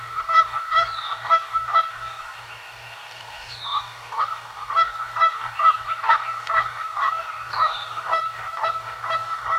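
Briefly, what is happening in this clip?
A flock of geese honking in long rapid runs, with short pauses between the runs.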